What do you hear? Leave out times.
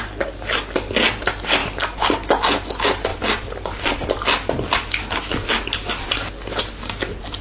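Close-miked chewing and biting of a person eating fish masala and chicken pulao by hand, with dense irregular clicks and crunches from the mouth.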